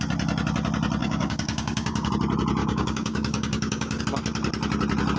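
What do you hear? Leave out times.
Engine of a homemade farm truck running steadily.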